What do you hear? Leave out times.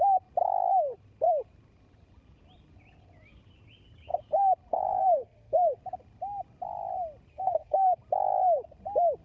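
Spotted dove cooing.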